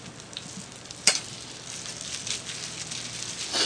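Hotteok frying in oil on a griddle, a steady sizzle with a low hum under it. A sharp knock about a second in and a short rustling burst near the end.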